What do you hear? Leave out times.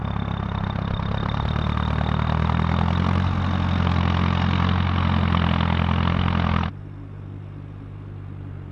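Fendt Vario 415 tractor's four-cylinder diesel engine running steadily under load while pulling a reversible plough, with a thin high whine over the engine note.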